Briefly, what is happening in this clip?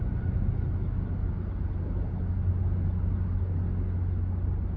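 Motorboat engine droning as a cabin cruiser moves past the raised bascule drawbridge.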